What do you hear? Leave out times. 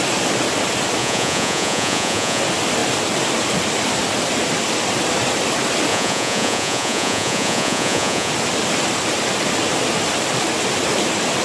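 Rocky mountain stream rushing over small cascades: a steady, unbroken wash of running water.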